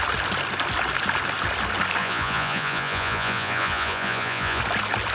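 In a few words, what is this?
stream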